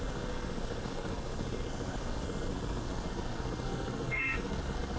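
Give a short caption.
Car engine and road rumble heard from inside the cabin on a dashcam microphone, driving on a wet road.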